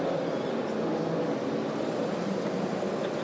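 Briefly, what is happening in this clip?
Simulated diesel truck engine sound from a radio-controlled Scania model truck's sound module, running steadily.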